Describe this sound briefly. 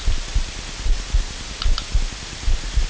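Plastic push button of a battery-powered rear LED and laser tail light clicking as it is pressed and released to step through its lighting modes.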